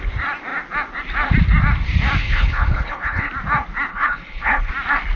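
A chorus of many animals calling over and over, short nasal calls that rise and fall, several a second and overlapping, with wind rumbling on the microphone about one and a half seconds in.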